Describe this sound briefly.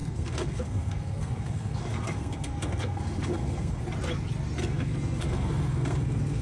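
Steady low rumble of street traffic, with scattered short metal clicks and clinks from a stainless-steel lever-arm hand juicer being worked.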